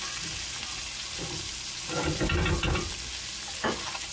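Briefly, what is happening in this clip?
Butter sizzling steadily in a cast iron skillet around frying striped bass fillets, with scattered clicks and scrapes of a metal spoon against the pan as the fish is basted.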